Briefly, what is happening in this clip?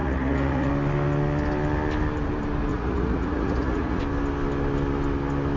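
Motorcycle engine running under way, loud and steady.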